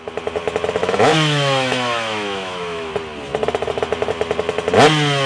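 Motorcycle engine revved twice, once about a second in and again near the end. Each time the firing pulses speed up to a sharp peak, then the revs fall away slowly.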